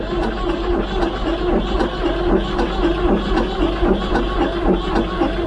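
Ford 3000 tractor's three-cylinder diesel engine being cranked by its starter, turning over in a steady rhythm. It is wanting to go but not catching.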